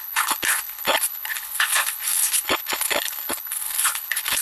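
Tarot cards being handled: the deck shuffled and a card dealt onto a wooden table, heard as a scatter of faint, short, crisp snaps of card stock.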